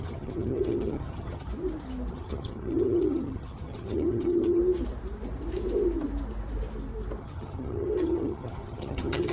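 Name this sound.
pigeon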